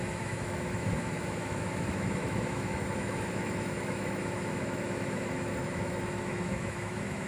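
Kato truck crane's diesel engine running steadily at idle, with a constant hum.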